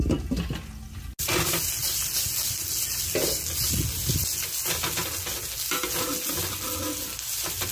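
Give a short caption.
Crispy rice-flour pancake batter sizzling in a hot wok, with scattered clicks and scrapes of a metal spatula against the pan.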